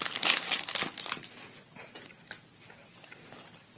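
Foil wrapper of a Pokémon trading-card booster pack crinkling as it is torn open by hand. The crinkling is dense for about a second and a half, then dies down to faint rustling.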